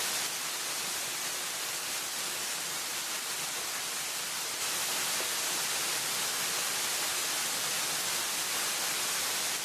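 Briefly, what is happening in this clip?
Waterfall: a steady rush of falling water, heavy in the high hiss, with no break.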